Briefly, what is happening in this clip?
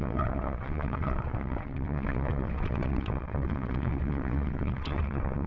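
Mountain bike ridden fast down a dirt trail: wind buffeting the camera microphone over tyre roar on the dirt, with many quick, uneven knocks and rattles from the bike over bumps.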